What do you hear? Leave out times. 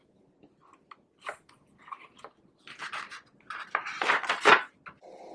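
Paper pages of a small ring-bound binder being handled and turned: crisp rustles and crinkles in separate bursts.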